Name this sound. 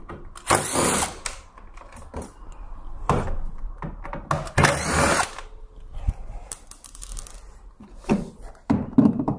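impact driver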